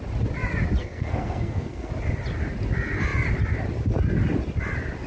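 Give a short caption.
Crows cawing outdoors.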